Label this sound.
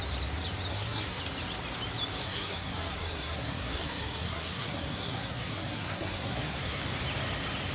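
bird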